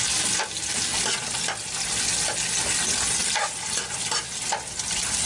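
Sliced onions frying and sizzling in hot oil on full heat, stirred with a metal spoon that scrapes and clinks against the metal pot about once a second.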